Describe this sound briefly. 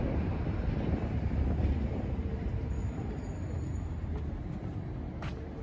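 A city bus driving past close by.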